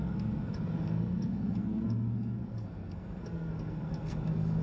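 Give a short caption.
A vehicle engine idling steadily.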